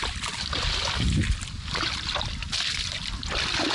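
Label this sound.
water splashing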